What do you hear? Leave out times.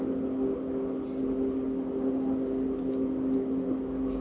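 Steady two-tone hum from a motor or appliance, with faint short scratches of a ballpoint pen drawing strokes on paper.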